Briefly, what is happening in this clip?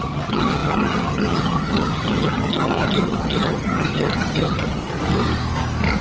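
A pen of young pigs grunting and calling, a steady jumble of short sounds.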